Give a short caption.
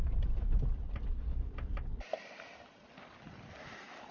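Suzuki Jimny driving off-road: a steady low rumble with a faint engine note and frequent short knocks and rattles from the vehicle working over rough ground.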